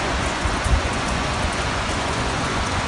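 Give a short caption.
Steady, even hiss of background noise with a low rumble underneath and no distinct events.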